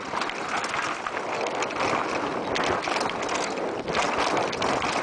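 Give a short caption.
Mountain bike ridden fast down a rocky trail: a steady rush of wind on the microphone, with the tyres rolling over loose stone and frequent short rattles and knocks from the bike over rocks.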